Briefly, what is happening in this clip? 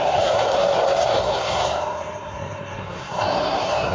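Motor whine from a 1/14-scale full-metal hydraulic RC wheel loader as it crawls over rough ground.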